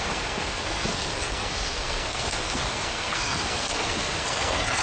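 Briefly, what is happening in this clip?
Outdoor ambience.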